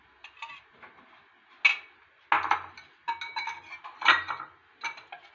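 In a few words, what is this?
spoon and pot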